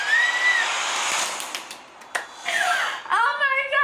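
A woman's thin, high-pitched squeal, like a whine through a covered mouth, then breathy, whimpering noise and a second short squeal. Near the end she breaks into sung, held notes.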